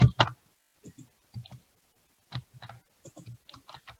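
Clicks of a computer mouse and keyboard: three sharp clicks in the first half second, then fainter scattered clicks.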